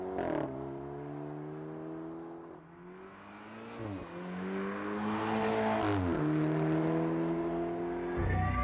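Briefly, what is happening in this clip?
BMW 428i's turbocharged four-cylinder through an aftermarket RES valved exhaust.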